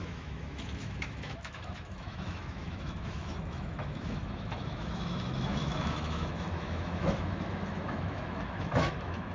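Tram running on street track: a steady low rumble of wheels on rail, with a few sharp clacks as the wheels pass rail joints or points, the loudest near the end.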